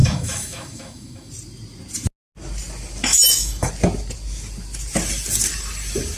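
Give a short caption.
A raised Mercedes E-Class front wheel being rocked side to side by hand to check for tie-rod play.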